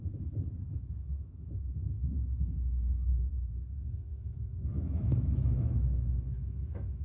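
Passenger train running along the tracks, heard from inside the carriage as a steady low drone. About four and a half seconds in it grows louder and harsher for a second or so, with a couple of sharp clicks.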